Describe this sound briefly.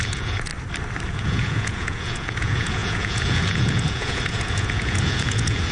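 Wind buffeting a wing foiler's action-camera microphone, a steady low rumble that swells and eases, over the hiss of choppy water rushing past the board, with scattered small ticks.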